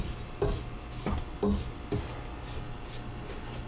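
KitchenAid stand mixer running on low speed with a dough hook, kneading a wet breadstick dough: a steady low motor hum with soft knocks about twice a second as the hook turns the dough around the steel bowl.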